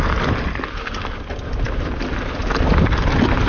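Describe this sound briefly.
Mountain bike descending a loose, rocky trail: a steady rush of wind on the camera microphone, with the tyres crunching over gravel and stones.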